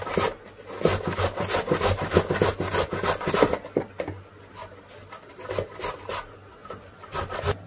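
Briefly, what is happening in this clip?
A carrot being grated on a handheld grater.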